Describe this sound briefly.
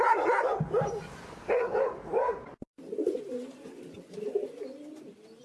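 A run of farm-animal calls.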